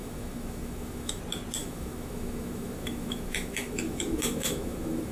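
Light, sharp taps of a fine-mesh sieve being knocked to sift cocoa powder into a glass mixing bowl: three taps, a pause, then a quicker run of about eight.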